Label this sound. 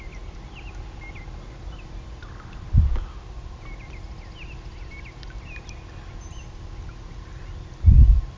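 fish splashing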